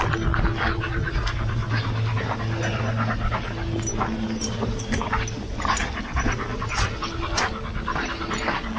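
Steady panting, with footsteps striking the trail.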